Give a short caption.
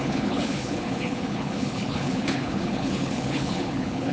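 Steady noise of gas wok burners and the kitchen extractor hood.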